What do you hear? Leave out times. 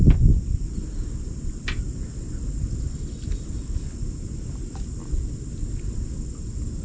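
Outdoor lakeside ambience: a steady low rumble, a steady high-pitched drone, and a few faint bird calls.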